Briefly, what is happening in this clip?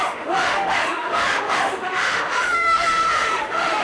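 A dense crowd of fans shouting and chanting slogans, many voices yelling at once. Two rival camps are chanting separately, each for its own star. It is loud throughout.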